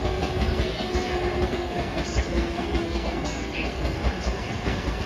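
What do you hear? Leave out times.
A JR East commuter electric multiple unit in green-and-orange stripes rolling past, its wheels clicking over rail joints and points over a steady rumble.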